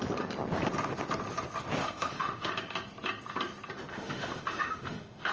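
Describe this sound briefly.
Irregular small clicks, taps and scrapes of a screwdriver turning out screws on the metal top and chute nose of a Eureka Mignon Specialita coffee grinder, with the housing being handled.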